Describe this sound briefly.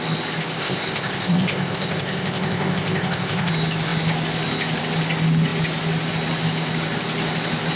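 Machinery of a Bugles-type snack extrusion and forming line running: a steady motor hum with a thin, high-pitched whine over it.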